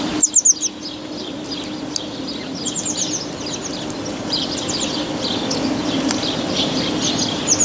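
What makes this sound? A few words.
bird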